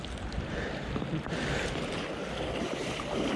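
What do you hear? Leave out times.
Wind buffeting the microphone over flowing river water.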